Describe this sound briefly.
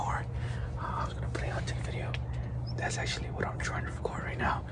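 A man whispering close to the microphone, in short runs of hushed speech.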